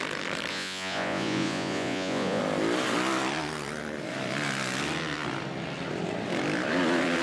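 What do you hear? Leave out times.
Motocross bike engines revving hard, their pitch climbing and falling again and again with throttle and gear changes as several bikes ride past, with no break in the engine noise.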